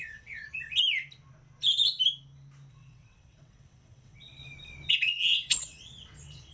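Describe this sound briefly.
Orange-headed thrush singing.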